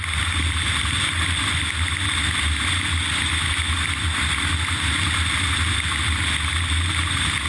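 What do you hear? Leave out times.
A vehicle running steadily, with a low engine hum under constant noise.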